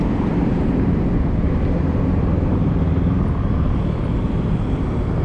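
Steady low rumble of wind buffeting the microphone of a handlebar-mounted camera on a moving bicycle, with road and traffic noise underneath.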